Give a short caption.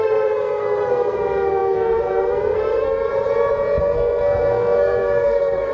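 Civil-defence-style siren wailing as an emergency warning alarm, two close tones sounding together.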